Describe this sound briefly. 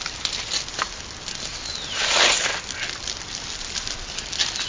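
Birch bark tinder and wood shavings crackling and snapping as a small kindling fire catches.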